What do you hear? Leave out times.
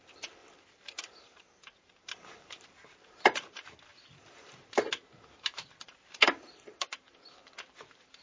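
A spanner clinking on bolts and metal as bolts are tightened by hand.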